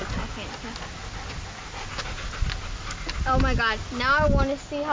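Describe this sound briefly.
A dog panting.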